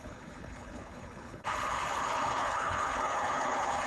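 Steady riding noise from a Talaria Sting R electric dirt bike rolling along a concrete sidewalk. It is low and quiet at first, then jumps suddenly louder and brighter into a steady hiss about one and a half seconds in.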